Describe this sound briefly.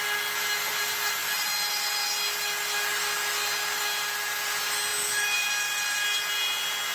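X-Carve CNC router's spindle running with its bit milling white stock: a steady cutting noise with a high whine whose tones shift a few times as the cut moves.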